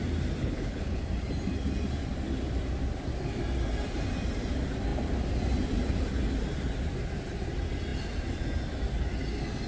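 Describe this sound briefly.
Freight train of autorack cars rolling steadily past, a continuous rumble of steel wheels on the rails.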